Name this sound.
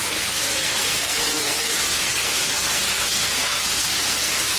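hiss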